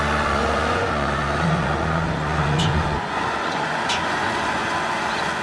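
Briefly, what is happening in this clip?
Kubota M6040SU tractor's diesel engine working under load as it pulls a rotary tiller through wet rice-field soil.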